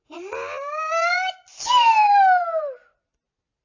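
A person acting out a big sneeze in a high voice: a rising 'ahh' of about a second, then a louder 'choo' that falls in pitch.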